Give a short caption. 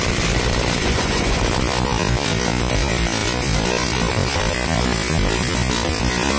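Tesla coil running continuously, its spark discharge making a steady, unbroken noise as streamers break out through a mason jar set over the breakout point and fan off an aluminium can on top.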